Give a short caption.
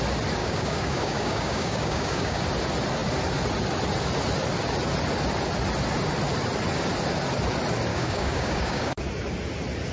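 Rushing mountain stream: a steady roar of water over rocks.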